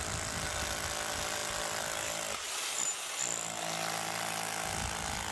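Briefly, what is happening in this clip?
INGCO electric rotary hammer with a chisel bit hammering into stone blocks.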